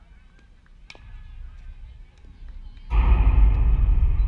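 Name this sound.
softball bat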